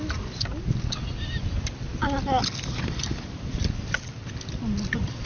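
Short fragments of casual voices from people sitting close together, with scattered small clicks and a steady low rumble underneath.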